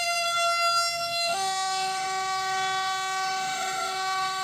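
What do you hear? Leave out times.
Vande Bharat Express train sounding its horn as it approaches.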